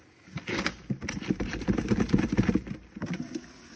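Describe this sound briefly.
A plastic Esky cooler being rolled back and forth, with drink cans knocking and tumbling inside it in a shallow pool of liquid nitrogen, to spread the nitrogen around the cans and chill them fast. The noise comes in several rough, knocking spells with quieter stretches between.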